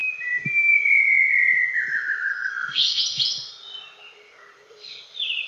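White-browed shama singing: a long whistled note sliding down in pitch, then a quick burst of high, rapid notes about halfway, and more high notes near the end.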